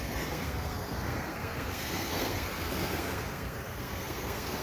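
Small waves washing up onto a sandy beach, with wind buffeting the microphone in a steady low rumble.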